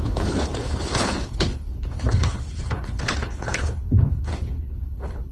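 Paper and plastic packaging being handled: rustling at first, then a scatter of light ticks and taps as a folded paper sheet is opened out.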